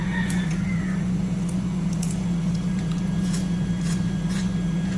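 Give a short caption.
Eating by hand.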